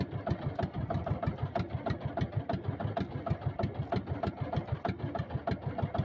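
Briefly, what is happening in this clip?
Small boat engine running steadily, with a fast, even beat of firing strokes.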